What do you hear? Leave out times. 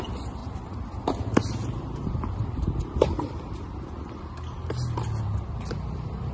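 Tennis balls struck by rackets and bouncing on a hard court during a serve and rally.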